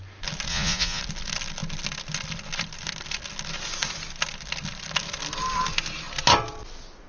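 Birch bark and kindling crackling as the fire catches in a small steel wood stove. About six and a half seconds in, the stove door is shut with one loud metal clank.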